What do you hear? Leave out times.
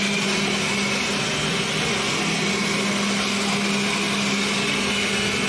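Xiaomi Mi Robot Vacuum running as it cleans a tiled floor: a steady hum with a constant low drone and an even hiss from its suction fan and brushes.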